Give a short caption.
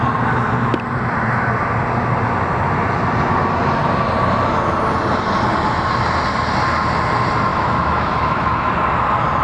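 Steady road traffic noise with a constant low engine hum, as of vehicles idling and passing on a busy highway.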